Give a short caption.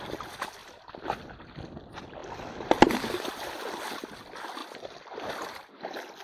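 Shallow stream water splashing and sloshing irregularly as a person wades over the stones and works a bamboo-framed hand net through the water, lifting it out.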